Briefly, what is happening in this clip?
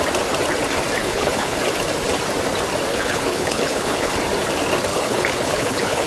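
Steady rainfall: an even hiss of falling drops, with single drops ticking out here and there.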